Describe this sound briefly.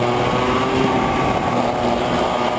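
Yamaha KT100J 100 cc two-stroke kart engine running at racing revs.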